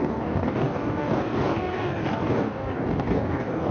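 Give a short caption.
Parrot Disco's electric motor and propeller whining, its pitch rising and falling again and again, over heavy wind noise buffeting the microphone.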